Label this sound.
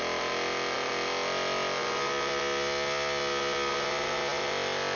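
chainsaw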